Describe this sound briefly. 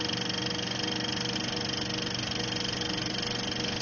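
A held drone of several steady tones from a title-sequence soundtrack.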